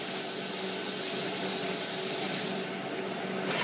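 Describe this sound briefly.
Blister vacuum forming machine running with a steady mechanical hum and long stretches of loud air hiss.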